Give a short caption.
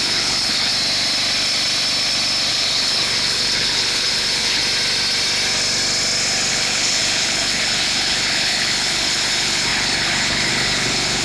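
Bobcat 440B skid-steer loader's engine idling steadily, heard close to the engine compartment.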